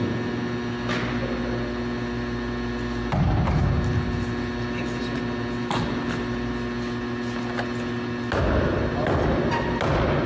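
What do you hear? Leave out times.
Irregular knocks and bangs on insulated cold-room wall panels as workers fit them into place, a few heavier blows with a short ringing tail, over a steady electrical hum.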